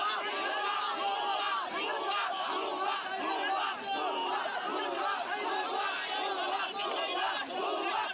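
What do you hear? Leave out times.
A large crowd of protesting men shouting together, many raised voices overlapping without a break.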